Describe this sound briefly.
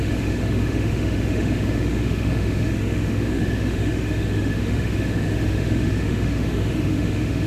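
Helicopter in level flight, heard from inside the cockpit: a steady, loud low drone of rotor and engine with constant high-pitched tones over it.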